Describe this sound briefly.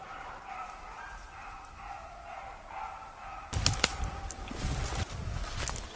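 A pack of basset griffon vendéen hounds giving tongue in the distance, long overlapping baying cries as they work a trail.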